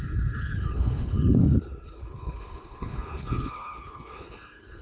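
E-flite UMX Timber X's electric motor and propeller whining in flight, the pitch sagging and then rising again as the throttle changes. Wind rumbles on the microphone until about two seconds in, then stops suddenly.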